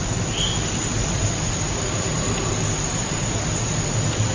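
Steady, high-pitched chorus of insects, crickets or their kin, droning without a break, with a short faint chirp about half a second in.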